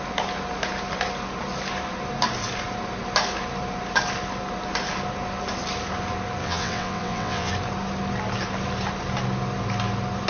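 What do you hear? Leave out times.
A metal spoon stirring a yogurt mixture in a steel bowl, with irregular clinks and scrapes against the bowl, over a steady low hum.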